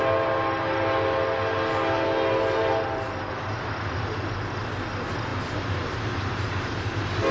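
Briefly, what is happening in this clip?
Approaching diesel locomotive sounding its air horn.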